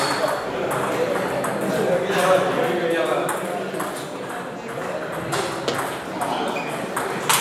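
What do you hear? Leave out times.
Table tennis balls clicking off bats and tables in rallies, with taps coming from several tables at once, over a steady background of many voices talking.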